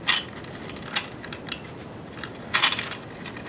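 Braided picture-hanging wire being wrapped through a screw eye on a wooden canvas stretcher, giving scattered light metallic clicks and ticks, with a short cluster of them about two and a half seconds in.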